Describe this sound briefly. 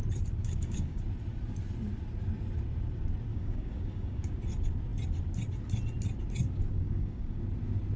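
Large tailor's shears cutting through fabric and its lining together.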